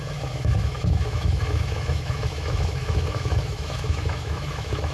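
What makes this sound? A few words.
water tap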